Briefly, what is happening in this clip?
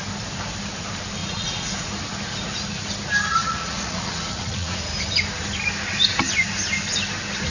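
Outdoor pond ambience: a steady low background noise and a constant thin high-pitched tone.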